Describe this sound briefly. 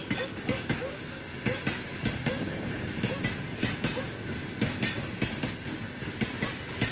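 Heavy freight train of open gondola wagons rolling past close by. Its wheels clatter over the rail joints in a steady clickety-clack, with the knocks coming in small groups as each pair of bogies crosses, and brief faint squeals.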